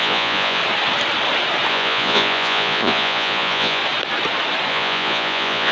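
Steady rain falling, an even hiss with a few light ticks.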